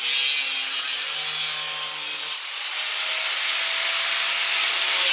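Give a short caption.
Angle grinder with a thin cut-off disc cutting through steel square tubing: a continuous hissing screech with a wavering whine.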